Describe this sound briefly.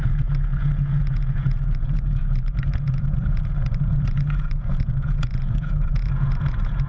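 Mountain bike rolling fast over a dirt singletrack, heard close up: a steady low rumble from the tyres on the trail, with frequent small clicks and rattles as the bike goes over bumps.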